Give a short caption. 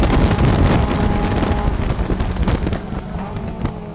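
Mazda MX-5 Cup race car's 2.0-litre four-cylinder engine heard from inside the cockpit, held high near 6,000 rpm.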